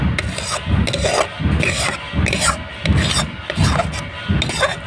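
A spoon scraping thick cooked rosella pulp out of a metal karahi into a steel bowl: repeated rasping strokes, a little more than one a second.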